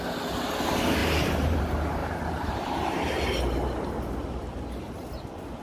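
A car passing on the road: its engine and tyre noise builds, is loudest from about one to three and a half seconds in, then fades away.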